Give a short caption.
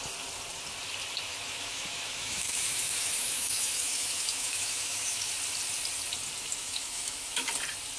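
Potato fries deep-frying in hot oil in a metal kadai.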